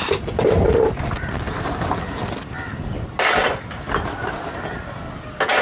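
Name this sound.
charcoal chimney starter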